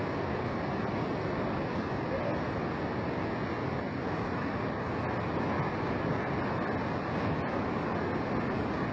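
Turbulent floodwater rushing in a torrent along and beneath a railway track: a steady, loud rush of water with no break.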